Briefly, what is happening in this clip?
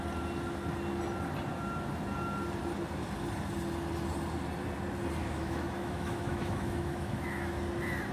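Diesel engine of a single-drum road roller (soil compactor) running steadily as it drives over the site.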